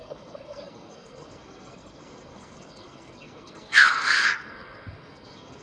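Black grouse cock giving one loud hissing 'sneeze' display call about four seconds in, a short rasping rush of breath in two quick pulses. A faint bubbling rookoo of black grouse runs low underneath in the first second, with a few faint chirps of small birds.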